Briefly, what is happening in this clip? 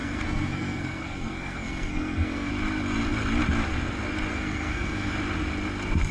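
ATV engine running as the quad is ridden over a dirt trail, its revs rising and falling again and again.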